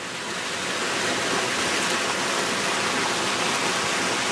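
Small mountain stream rushing and splashing over rocks and fallen logs, a steady close-up water noise that grows louder over about the first second.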